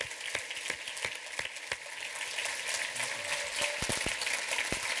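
Audience applause in a hall. It starts with one person's loud, close claps at about three a second, then a fuller round of clapping from many people builds about one and a half seconds in and carries on, with a few low thumps in the middle.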